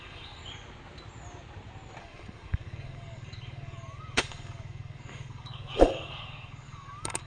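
Slingshot shot at a bird in a tree: a sharp crack about halfway through, then a heavier thud about a second and a half later. A bird repeats a short, high, falling chirp every half second or so, with other bird calls.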